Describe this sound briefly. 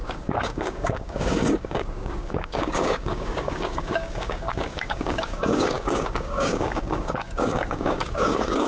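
A person eating close to the microphone, chewing with a steady run of wet smacks and mouth clicks.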